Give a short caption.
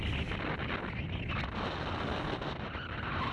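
Wind gusting across the microphone over the steady rush of choppy sea water alongside a boat's hull.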